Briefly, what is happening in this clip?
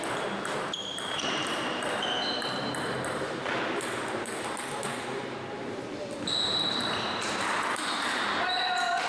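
Table tennis ball clicking off paddles and the table in a rally, each hit a sharp click with a short high ping.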